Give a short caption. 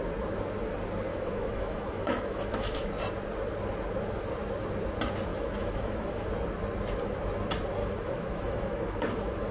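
Metal spatulas scraping and tapping on a −30 °C ice cream roll cold plate as the banana ice cream is worked. There are scattered sharp clicks.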